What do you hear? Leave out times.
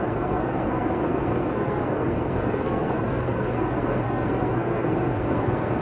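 Steady road noise inside a car cruising at about 85 km/h on a wet expressway: an even drone of tyres and engine heard from the cabin.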